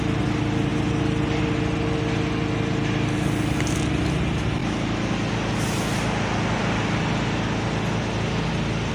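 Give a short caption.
Motor vehicle engine idling.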